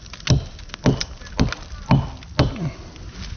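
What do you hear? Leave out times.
Hatchet chopping into a tree trunk.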